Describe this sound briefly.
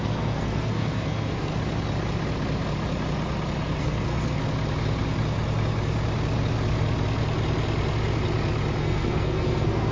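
Scania R450 truck's 13-litre straight-six diesel idling steadily.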